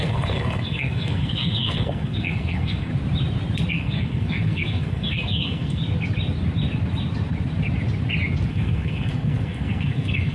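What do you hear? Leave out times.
Small birds chirping repeatedly over a steady low background rumble.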